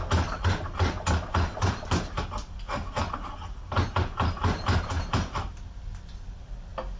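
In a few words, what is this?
chisel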